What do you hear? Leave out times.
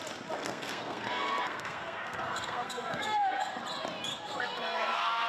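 Basketball dribbled and bouncing on a gym's hardwood floor, mixed with overlapping shouts and chatter from players and spectators.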